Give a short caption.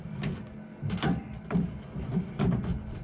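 Irregular clicks and knocks from a 2009–2014 Ford F-150's underbody spare-tire hoist being cranked with the jack rod. The spare lowers on its steel cable until it rests on the ground.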